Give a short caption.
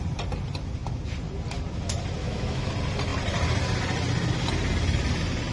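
Scattered light metal clicks and knocks as the starter's Bendix pinion drive and the variator pulley of a TVS Wego are worked by hand and pulled out of the open belt-drive case, over a steady low hum.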